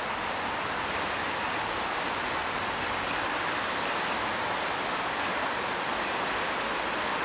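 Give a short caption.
Steady hiss of rain falling, mixed with cars driving on the wet street.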